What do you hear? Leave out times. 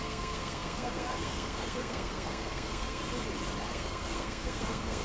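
A vehicle engine idling under low, indistinct voices.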